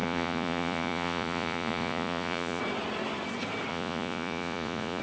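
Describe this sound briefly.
Mercedes-Benz Arocs tipper truck's diesel engine running as the truck drives past, a steady engine drone with a faint high whine.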